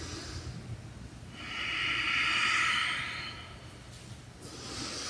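A woman breathing heavily, out of breath from a high-intensity cardio interval. A long, loud exhale runs from about one and a half to three and a half seconds in, with a shorter, fainter breath about four and a half seconds in.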